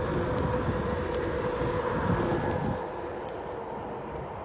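Onewheel GT electric skateboard riding along, its hub motor giving a steady whine over a low rumble of wind and road noise; the rumble drops a little about three seconds in.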